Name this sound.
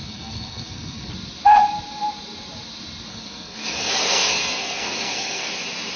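steam locomotive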